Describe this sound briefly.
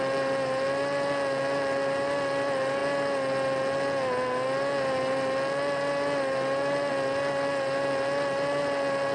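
Parrot Disco fixed-wing drone's electric motor and pusher propeller running at a steady cruise. It makes a constant whine that wavers slightly in pitch, over a rush of wind noise.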